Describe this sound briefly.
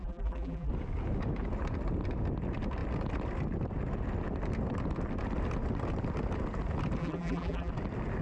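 Mountain bike riding over a rough trail: wind buffeting the microphone over constant rattling and knocks.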